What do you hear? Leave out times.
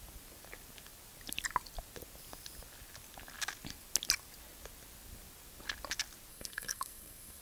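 Close-miked wet sucking and licking of a hard-candy lollipop.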